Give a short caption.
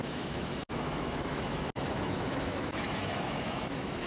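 Match-making and matchbox-filling machinery running: a loud, steady, dense mechanical noise with no clear beat.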